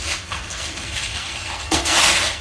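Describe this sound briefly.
Packaging being handled and pulled at: uneven rustling and scraping.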